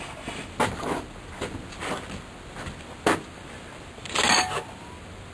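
Scattered knocks and rattles of stored parts and boxes being handled and shifted, with a louder clatter and a brief metallic ring about four seconds in.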